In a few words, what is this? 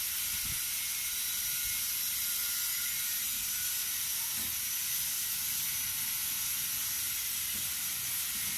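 hiss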